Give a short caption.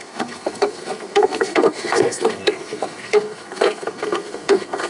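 Irregular light clicks, knocks and scrapes of metal wiper-linkage parts being handled and worked into position by a gloved hand, as the wiper motor's joint plate is set onto the linkage.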